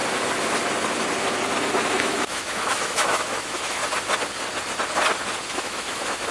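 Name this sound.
gas torch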